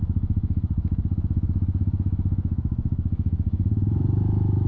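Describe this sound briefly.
RPS Hawk 250's single-cylinder four-stroke engine running steadily as the bike is ridden, heard from the rider's helmet mic.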